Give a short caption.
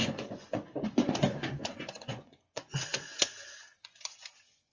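Handling noise: irregular clicks, taps and rustles as hands fiddle with a small handheld device, coming in bursts with short quiet gaps between.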